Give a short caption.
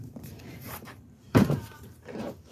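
A long cardboard air-rifle box being handled on a plastic folding table: a few sharp knocks as it is laid down, stood on edge and turned, with rustling and scraping between.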